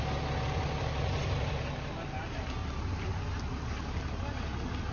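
A steady low rumble under general outdoor background noise.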